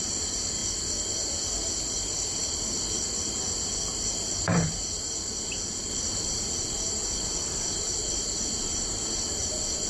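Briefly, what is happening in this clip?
Steady high-pitched insect chorus with a fine, even pulsing, running throughout.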